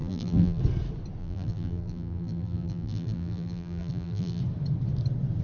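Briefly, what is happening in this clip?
Car running along the road, heard from inside the cabin: a steady low rumble of engine and tyres.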